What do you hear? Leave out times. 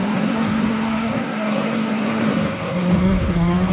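Off-road buggy engine running under load.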